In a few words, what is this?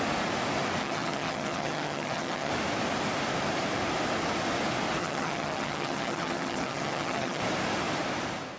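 river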